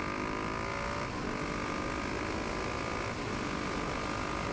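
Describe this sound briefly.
Husqvarna 701's big single-cylinder engine running loud through an Akrapovic exhaust with the dB killer removed, revving up and down under way.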